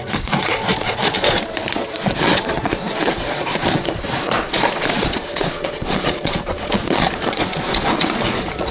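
Scissors cutting through the packing tape on a cardboard shipping box: a run of snips, scraping and crinkling of tape against the cardboard, with a sharp snap near the end.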